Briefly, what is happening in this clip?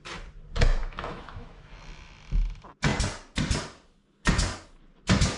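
An irregular series of sharp knocks and thuds, well over a dozen, each ringing briefly in a small room, as trim is fixed around a door opening.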